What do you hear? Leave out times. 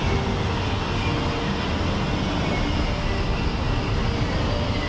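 Steady city street noise, mostly motor traffic.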